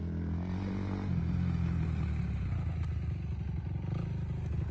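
Motocross bike's engine revving as it rides around a dirt track, its pitch shifting up and down with the throttle.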